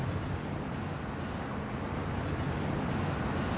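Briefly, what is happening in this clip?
Outdoor traffic ambience: a steady low rumble of passing vehicles, with a few faint short high chirps over it.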